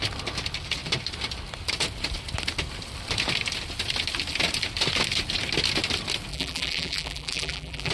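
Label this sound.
graupel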